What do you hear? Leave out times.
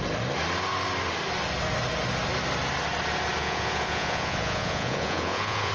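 Mazda Miata inline-four engine, just brought back after its fuel injectors were cleaned.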